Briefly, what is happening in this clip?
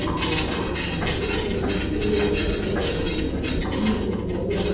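Hospital-room ambience: light, scattered clinking and clattering of small hard objects over a steady low rumble.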